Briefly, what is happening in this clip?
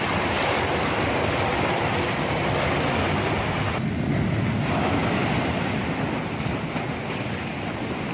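Storm-surge sea waves breaking over a low seawall, with foaming seawater rushing across flooded ground. The rushing noise swells loudly in several surges, one after another.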